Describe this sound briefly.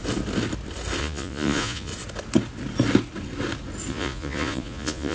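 Close-miked biting and chewing of ice coated in matcha powder: a dense run of crisp crunches and crackles as the ice breaks between the teeth.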